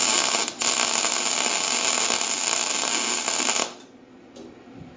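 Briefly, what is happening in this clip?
Argon-shielded MIG welder arc laying a short weld bead on a threaded steel pipe joint.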